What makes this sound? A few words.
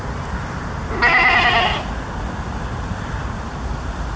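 goat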